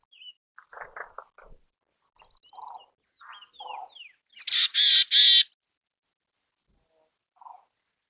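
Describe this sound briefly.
Mountain chickadee calling.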